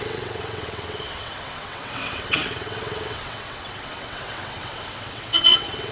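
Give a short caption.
Motorcycle engine running at low speed in slow city traffic, its note rising and easing as it creeps forward.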